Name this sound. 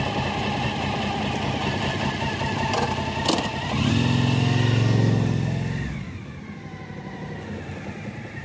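motorcycle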